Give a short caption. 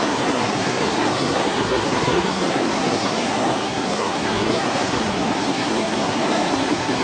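The Narmada river in flood, fast turbulent water rushing in a loud, steady, unbroken wash of noise.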